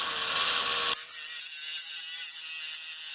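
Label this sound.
rotary tool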